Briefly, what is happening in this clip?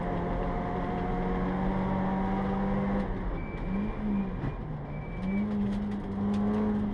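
Peugeot 309 GTI rally car's four-cylinder engine heard from inside the cabin, driven hard on a stage: the note climbs with the revs and falls sharply several times at lifts and gear changes. Brief high-pitched squeaks come a few times.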